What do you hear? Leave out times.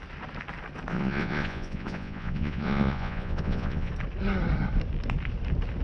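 Mountain bike rolling over a rough dirt and gravel trail.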